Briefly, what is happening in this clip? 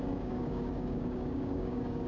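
Jet ski engine running at a steady pitch.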